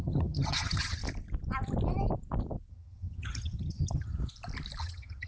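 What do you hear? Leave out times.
Shallow muddy water splashing and sloshing in uneven spurts as bare hands and feet stir it while grabbing at a catfish.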